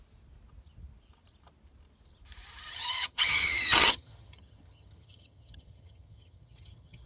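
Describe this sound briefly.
Cordless drill driving 3-inch screws into rough-sawn pine 2x6 boards laminated on a barn post. There are three runs.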